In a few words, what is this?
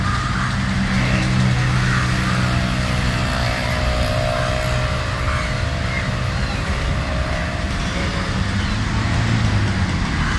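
vehicle engine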